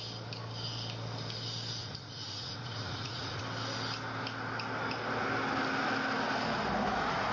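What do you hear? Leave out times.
Road traffic passing close by.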